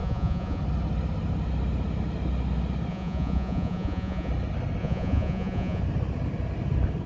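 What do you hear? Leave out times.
A sailing ketch's inboard engine running steadily while the boat is under way, with water rushing along the hull.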